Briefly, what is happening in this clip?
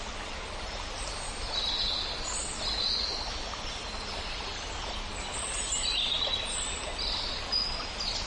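Small caged finches, such as canaries and zebra finches, giving short, high chirps scattered through the whole stretch over a steady background hiss.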